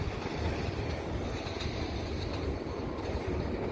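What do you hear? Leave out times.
Double-stack container well cars rolling past, their steel wheels making a steady noise on the rails.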